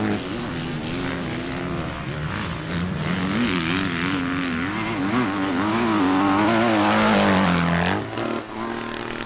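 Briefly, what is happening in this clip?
Kawasaki KX250 motocross bike engine being ridden hard, revving up and dropping off again and again as the rider accelerates, shifts and backs off for turns.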